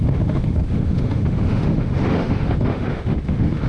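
Wind buffeting the camera microphone while a mountain bike rolls down a grassy track, over a steady low rumble from the tyres and a few short clicks and rattles from the bike.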